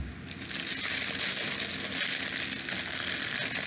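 Plastic snack pouch crinkling as hands handle it and pull it open, starting about a second in and running on as a dense crackle.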